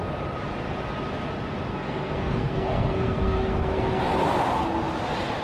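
Freight train's autorack cars rolling past: a steady rumble of steel wheels on rail, with thin steady whining tones over it, growing louder from about halfway.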